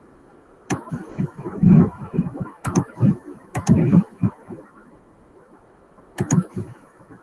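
Computer mouse clicking, a few single clicks and quick double clicks, with low soft knocks of handling on the desk between them, picked up by the microphone.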